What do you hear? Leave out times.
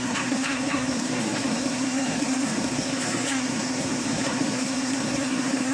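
A steady machine hum from a running motor.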